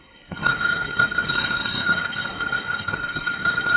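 Electric doorbell ringing in one long continuous ring of nearly four seconds, a steady tone over a rattling buzz, starting about half a second in and cutting off at the end: someone is at the door.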